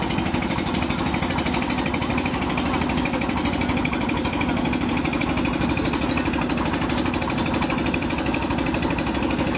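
Motorized wooden river boat's engine running steadily, a continuous fast, even chugging with no change in speed.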